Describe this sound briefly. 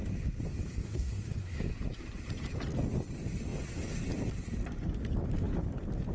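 Wind buffeting the camera microphone over a steady rumble of mountain bike tyres on a dirt downhill trail, with constant knocks and rattles from the bike bouncing over bumps.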